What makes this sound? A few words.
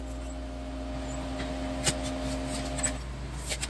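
MIG welder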